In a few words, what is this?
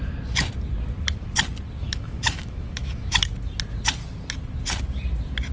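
ferro rod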